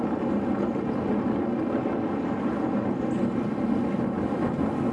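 Steady rush of wind over the microphone, with road noise, from a bicycle being ridden.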